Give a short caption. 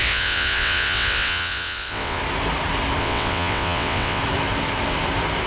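Water boiling in a glass jar on a submerged string of solar-powered semiconductor diodes used as a heating element: a steady hiss of bubbling.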